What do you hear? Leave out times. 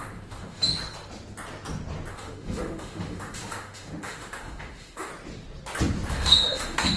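Table tennis rally: the ball clicking off the bats and bouncing on the table in quick sharp knocks, a few of them ringing with a short high ping.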